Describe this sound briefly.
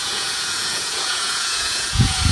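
18-volt cordless drill running with its bit twirled around inside a hole in PVC pipe, reaming the hole wider.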